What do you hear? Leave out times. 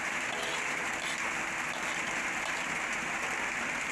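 Hot stir-fried eggplant sizzling in a wok as it is tipped out into a bowl, a steady hiss with scattered clicks of a metal spatula scraping against the wok.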